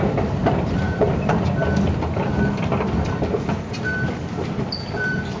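Underground MRT station ambience: a steady low train rumble, with short high beeps repeating about once a second and scattered footsteps. A brief higher tone sounds about four and a half seconds in.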